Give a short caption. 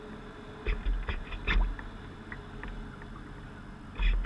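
Small waves slapping and splashing against the wooden hull of a radio-controlled model sailboat under way, heard close up from a camera on its deck.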